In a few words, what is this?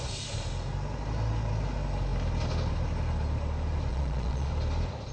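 truck engine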